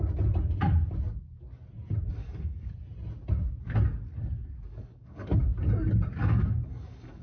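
Irregular thumps and knocks of a big drag-slick tyre and wheel being handled and offered up to the car, the heaviest knocks coming in the second half.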